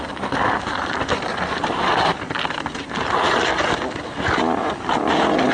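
Footsteps of dogs and a person crunching and scraping through packed snow on wooden boardwalk planks, a string of uneven crunches, the loudest a little before the middle.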